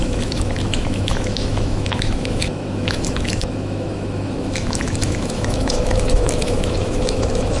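A cat eating wet cat food from a saucer: irregular wet chewing clicks and smacks, easing off for a moment a little before halfway, over a steady low hum.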